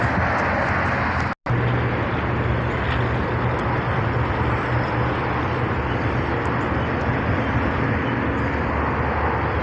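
Steady noise of freeway traffic, an even, continuous rush that cuts out briefly just under one and a half seconds in.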